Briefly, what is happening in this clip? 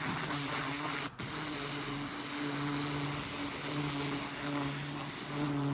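Gas pressure washer running steadily while its high-pressure jet blasts into loose soil with a loud hiss.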